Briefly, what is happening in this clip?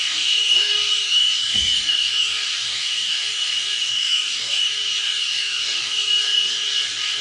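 Picoo Z mini RC helicopter's tiny electric rotor motor running with a steady, high-pitched whine.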